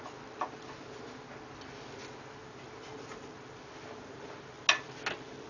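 Nylon cable tie being fastened around a wire bundle: a few faint ticks and a click, then two sharp clicks a third of a second apart about four and a half seconds in, over a faint steady hum.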